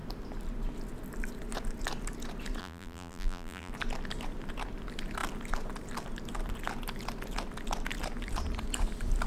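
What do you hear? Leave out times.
A raccoon chewing and crunching insects close to the microphone: a quick, uneven run of small crunches and clicks.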